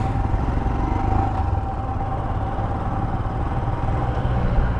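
Royal Enfield motorcycle running along the road: a steady low rumble with a thin steady tone over it.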